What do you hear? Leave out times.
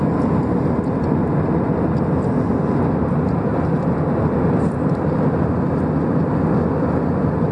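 Steady roar of a jet airliner's engines and rushing airflow heard inside the passenger cabin in flight, even and unchanging throughout.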